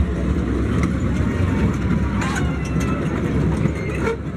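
Fairground din: a steady low rumble with the mixed voices of a crowd, and a few sharp clicks about halfway through.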